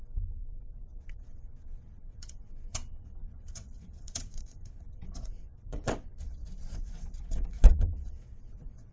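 Scattered small metallic clicks and ticks of an Allen key being seated in and turned on the Troy Alpha BattleRail's clamp bolts, with a dull thump about half a second in and a louder one near the end as the rail and upper receiver are handled.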